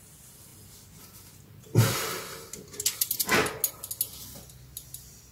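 A man's breathing as he strains: two heavy exhales, the first about one and a half seconds in and the second about a second and a half later, with faint small clicks between them. Otherwise near silence.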